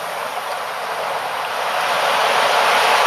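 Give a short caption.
Small sea waves washing up onto a sandy beach.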